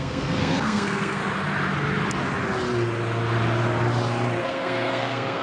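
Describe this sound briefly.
Several cars driving through a race-track bend one after another at speed. Their engine notes rise, fall and change pitch as each accelerates, shifts and passes, over tyre and road noise.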